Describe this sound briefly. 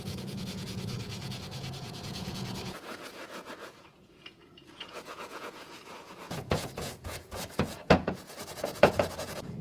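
Wire brush scrubbing the parts of a small vise in soapy washing liquid, with rapid back-and-forth rubbing strokes.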